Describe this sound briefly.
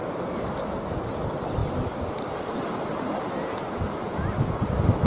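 Sea waves washing onto the beach in a steady surf, with wind buffeting the microphone.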